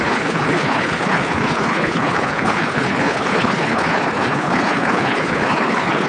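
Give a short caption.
A concert audience applauding, a dense, steady clapping at an even level.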